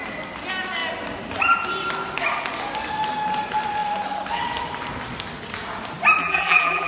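A dog giving a run of high, drawn-out whining cries, each held on a steady pitch and starting suddenly, the loudest pair near the end, over the murmur of voices in a large hall.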